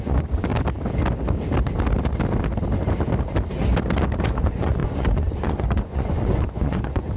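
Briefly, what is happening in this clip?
Train running along the track: a steady low rumble with constant irregular rattling and clicking, and wind buffeting the microphone.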